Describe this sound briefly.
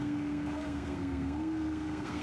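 Railroad ballast tamping machine at work.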